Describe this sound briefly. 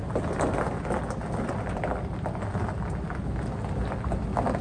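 Steady low rumble of idling diesel trucks with scattered clicks.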